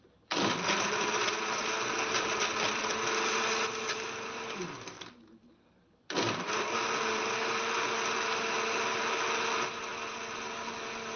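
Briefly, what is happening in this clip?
Countertop blender crushing ice with mango and milk, run in three goes.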